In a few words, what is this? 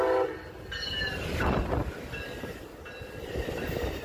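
passenger train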